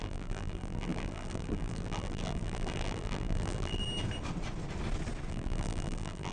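City bus driving along: steady engine and road rumble with many small knocks and rattles. A short high beep sounds about four seconds in.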